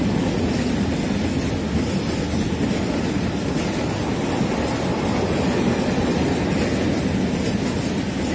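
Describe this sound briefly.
Freight train hauled by a ZSSK class 131 twin-unit electric locomotive growing louder as it approaches.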